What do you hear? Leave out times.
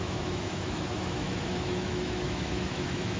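Plastic recycling machinery running steadily: a noisy, constant mechanical hum with a steady drone, from the line that carries shredded plastic flakes.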